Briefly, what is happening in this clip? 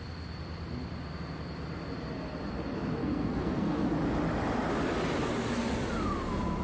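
Diesel multiple unit running along the platform, growing louder as it passes close.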